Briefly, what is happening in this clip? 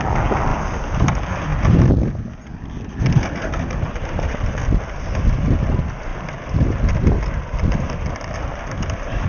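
Footsteps crunching through snow behind a horse-drawn cart on rubber tyres.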